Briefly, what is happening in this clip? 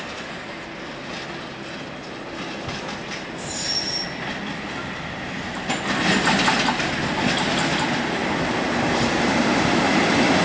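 Trains passing through a station: coaches rolling past.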